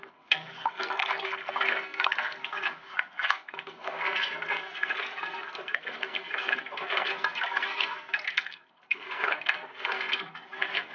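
A wooden spoon stirring and sloshing thin broth with bony pieces of meat in an aluminium pressure cooker, with a brief pause about eight and a half seconds in. This is the check that the trotters have cooked soft.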